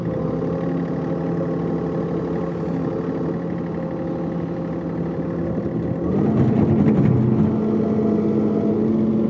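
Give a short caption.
John Deere 3046R compact tractor's diesel engine running steadily while the tractor pushes snow with its loader bucket.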